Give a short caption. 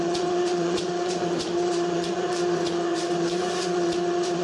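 Steptoe 14-inch metal shaper running, squaring up a steel block: a steady whine from its motor and drive, with a regular clicking as the ram strokes back and forth.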